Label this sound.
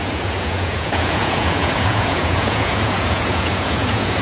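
stream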